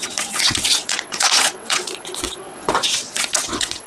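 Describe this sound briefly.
Plastic trading-card packaging crinkling in the hands.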